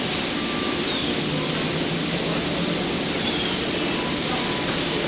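Steady rushing noise, even and unbroken, with no distinct events.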